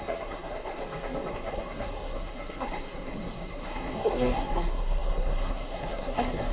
on the train munich to zurich, near memmingen
recorded june 7, 2008. - project: "hasenbrot - a private sound diary"
Germany